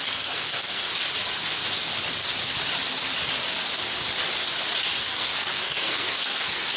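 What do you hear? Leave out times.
Heavy hailstorm: a steady downpour with frequent sharp ticks and taps of hailstones striking throughout.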